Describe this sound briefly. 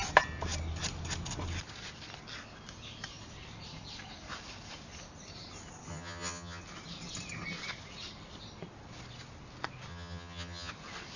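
A brush scrubbing a small steel gear and shaft in a stainless steel bowl of cleaning fluid: rapid scraping strokes with metal parts clinking against the bowl.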